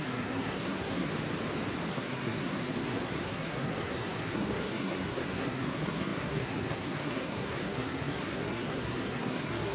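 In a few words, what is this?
insect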